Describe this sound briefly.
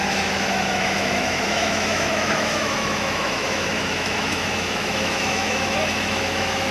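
Crawler excavators' diesel engines running steadily under load, with a hydraulic whine that wavers in pitch as the arm digs.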